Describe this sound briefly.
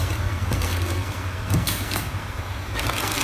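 Clear plastic wrapping crinkling in irregular bursts as it is handled.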